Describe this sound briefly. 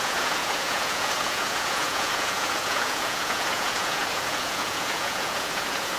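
Steady rain falling, an even hiss that holds its level throughout, with no thunderclap.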